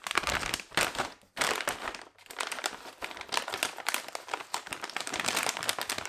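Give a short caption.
A foil-lined Calbee potato chip bag crinkling and crackling as hands open and handle it, with the chips shifting inside.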